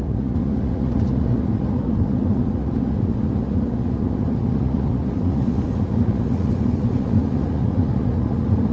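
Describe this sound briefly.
Car driving at a steady pace.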